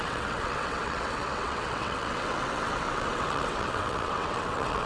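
Steady riding noise from a Honda CB Twister 250 single-cylinder motorcycle moving slowly through dense traffic, with the hum of surrounding cars.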